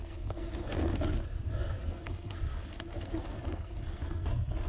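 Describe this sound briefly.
Wind rumbling on the microphone of a bicycle-mounted camera while riding, with tyre and road noise and scattered small knocks from bumps in the surface.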